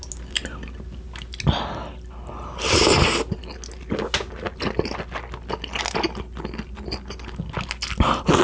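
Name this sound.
eating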